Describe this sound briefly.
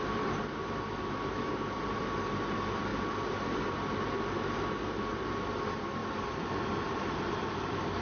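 Small diesel shunting locomotive running steadily as it travels along the track, its engine noise mixed with the rumble of wheels on the rails.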